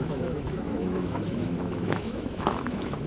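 Indistinct talk from people standing close by, with a few short clicks in the second half.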